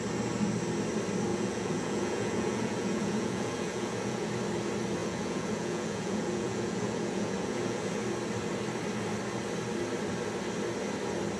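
Butane cartridge torch flame hissing steadily as it heats the metal pot of a small traditional popcorn machine.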